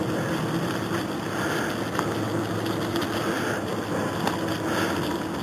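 Wheels rolling steadily over fallen leaves on a dirt trail, with a faint steady hum under the rustle and a few sharp clicks, one about two seconds in and a couple more after the middle.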